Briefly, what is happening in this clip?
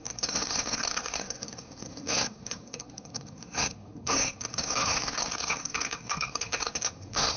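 Wet, sputtering diarrhea fart sounds.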